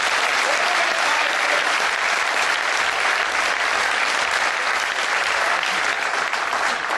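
Audience applauding, a dense spread of many hands clapping that dies away near the end.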